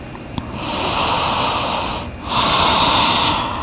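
A person breathing deeply and audibly close to the microphone: two long, airy breaths, the first about a second in and the second just after the midpoint.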